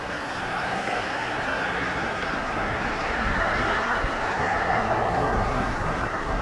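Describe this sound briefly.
Norfolk & Western Class J 611 steam locomotive working away in the distance.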